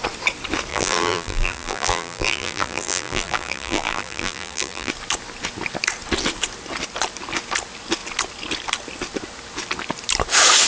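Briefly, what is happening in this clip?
Close-miked chewing of a mouthful of rice with aged kimchi (mukeunji) from braised chicken: many small wet mouth clicks and smacks throughout.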